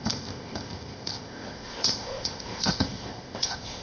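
Small push-button port switches on a USB hub's circuit board clicking as they are pressed off and on, about six sharp clicks at uneven intervals with a few fainter ones between.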